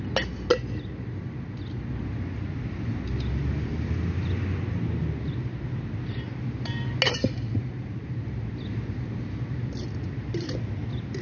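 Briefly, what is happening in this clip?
Flair bartending bottles and a metal shaker tin clinking as they are tossed and caught.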